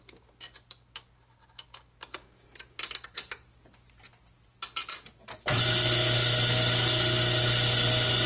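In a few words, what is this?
metal lathe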